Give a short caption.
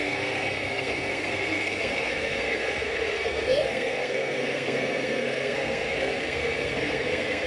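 Magic Bullet personal blender running steadily while its cup is held pressed down onto the motor base, blending a thick fruit smoothie.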